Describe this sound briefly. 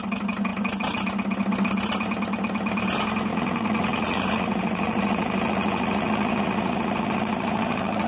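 Hanomag R27 three-cylinder diesel engine running, its speed rising and falling a few times as the throttle lever on the injection pump is moved by hand.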